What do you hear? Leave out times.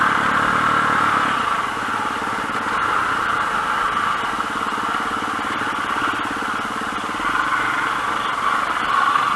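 Enduro motorcycle engine running while riding off-road, the engine note swelling and easing.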